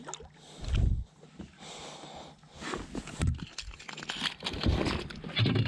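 Water splashing and sloshing as a hooked flathead catfish is fought up beside the boat, with irregular low thumps and sharp scrapes and clicks against the boat.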